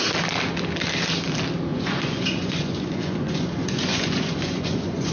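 Crinkling and rustling of packaging being handled, loudest at the start and then fainter irregular crackles: a pair of sunglasses being taken out of its wrapping.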